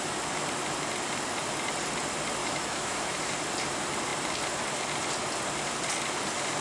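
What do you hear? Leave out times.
A steady rushing hiss, even across high and low pitches, with a few faint clicks.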